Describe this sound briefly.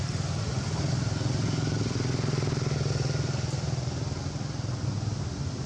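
Steady low engine drone, running evenly without revving.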